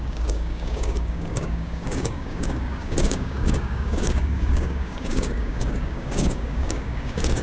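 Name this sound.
footsteps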